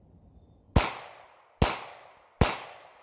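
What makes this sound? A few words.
revolver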